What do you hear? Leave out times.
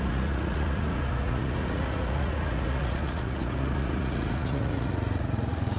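ATV engine running steadily as the machine is ridden, its pitch shifting a little up and down.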